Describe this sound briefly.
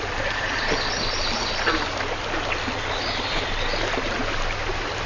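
Woodland outdoor ambience.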